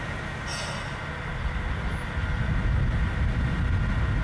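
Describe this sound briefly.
Meitetsu KiHa 30 diesel railcar standing at a station platform.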